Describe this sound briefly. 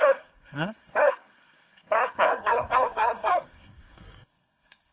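A dog barking: a few single barks.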